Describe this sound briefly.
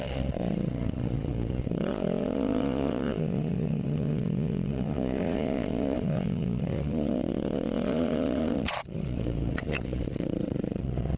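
Dirt bike engine revving up and dropping back again and again as it is ridden round a motocross track, with a few sharp clicks along the way.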